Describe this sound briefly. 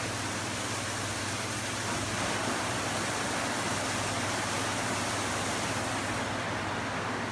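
Automatic rollover car wash running: a steady rush of water spray and the rotating brushes working over the car, over a steady low hum from the gantry's motors.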